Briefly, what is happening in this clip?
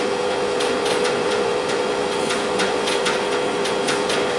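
Marker pen writing on a whiteboard.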